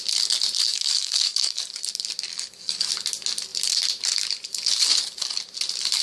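A trading card booster pack wrapper crinkling as it is handled and opened, a dense run of crackles with louder bursts in the middle.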